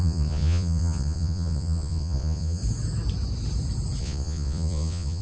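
Insects singing steadily in several high tones over a constant low rumble, with a few faint clicks.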